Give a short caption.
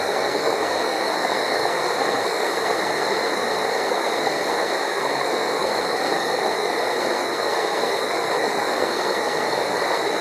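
Rocket engine of a Dawn Mk-II Aurora spaceplane hot-firing on a tied-down static test, a continuous loud rushing noise.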